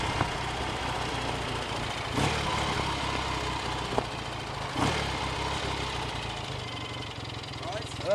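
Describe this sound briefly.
BSA A65 650 cc parallel-twin engine, freshly rebuilt and being run in, pulling on the road: its note rises and falls several times as the rider accelerates and backs off, with brief dips between, over steady wind noise on the microphone.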